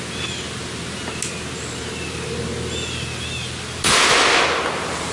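A single shot from a Ruger SR9C compact 9mm pistol firing a handloaded round, about three and a half seconds in: one sharp report that dies away over about a second.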